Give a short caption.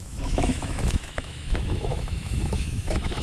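Wind buffeting the microphone in a steady low rumble.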